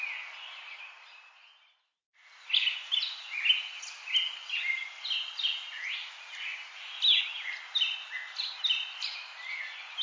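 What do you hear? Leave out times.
Many small birds chirping and twittering over a steady hiss, a dense run of short high chirps.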